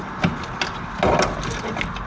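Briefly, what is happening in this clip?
Hand ratchet clicking in short, irregular strokes, mixed with scattered metal tool clinks, as a fastener is worked loose.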